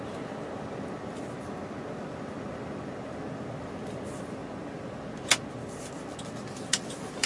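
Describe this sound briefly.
Road vehicle's engine and road noise heard from inside the cabin while driving.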